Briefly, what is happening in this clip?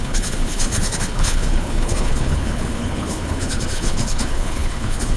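Multicolour-lead coloured pencil scratching on sketchbook paper in quick back-and-forth shading strokes. It comes in several short runs with brief pauses between them.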